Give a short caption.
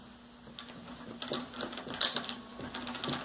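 Rapid, irregular small mechanical clicks and ticks from hand work on a wooden gear clock under assembly.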